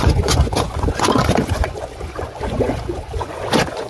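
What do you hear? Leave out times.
Irregular sharp taps and clicks of hands and a wet tilapia knocking against rocks as the fish is worked out of a crevice by hand.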